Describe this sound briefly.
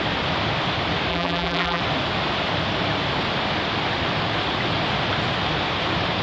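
River water rushing over rocks, a steady even rush with no break.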